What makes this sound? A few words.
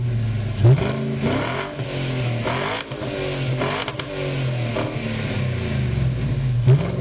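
car engine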